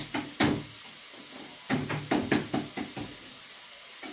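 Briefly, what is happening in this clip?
A metal utensil scraping and clicking against a dish in three short clusters of strokes, as semolina dough for harcha is worked, over a faint steady hiss.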